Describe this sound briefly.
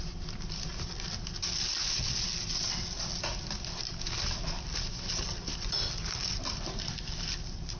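Eating crispy fried chicken.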